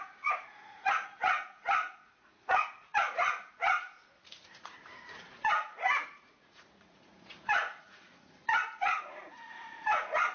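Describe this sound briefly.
Dog barking in quick runs of several sharp barks, over and over, with short pauses between the runs.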